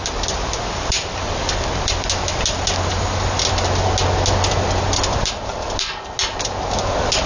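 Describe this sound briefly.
Pine firewood crackling and popping as it burns in a wood stove: sharp, irregular pops, several close together at times, over a steady rushing noise from the fire.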